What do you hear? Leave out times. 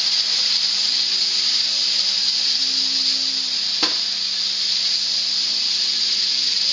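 Stir-fry of meat and vegetables sizzling steadily in a frying pan as it is turned with a wooden spatula.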